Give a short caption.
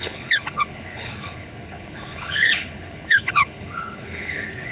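Indian ringneck parakeets calling.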